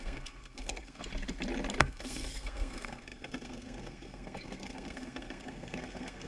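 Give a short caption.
DN iceboat under sail.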